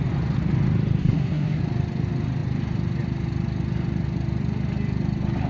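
Komatsu PC45 mini excavator's diesel engine running steadily under working load while the machine swings its upper structure and arm. A steady higher tone joins the engine about two seconds in.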